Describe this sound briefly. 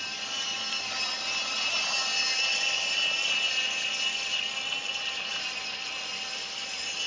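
Radio-controlled inflatable boat's motor running at high revs.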